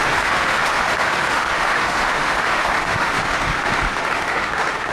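Audience applauding after a talk: dense clapping that swells and holds steady, then thins out toward the end.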